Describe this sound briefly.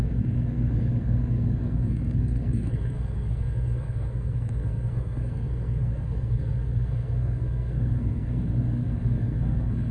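Dometic 13.5K BTU rooftop air conditioner running with its compressor on, a steady low hum.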